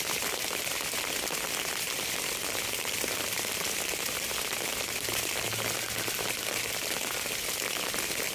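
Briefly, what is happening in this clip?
Steady rain: an even hiss of rainfall with a dense patter of individual drops.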